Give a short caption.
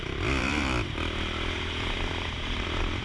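Sport quad (ATV) engine under hard throttle, its pitch climbing and falling as the rider accelerates.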